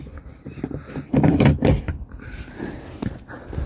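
Several quick knocks and clicks of hard plastic and metal hardware, from a tri-fold tonneau cover's latch being handled, about one and a half to two seconds in, followed by a single lighter click a little after three seconds.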